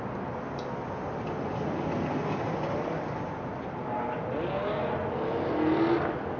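Urban traffic noise, with a motor vehicle passing that swells loudest about five and a half seconds in.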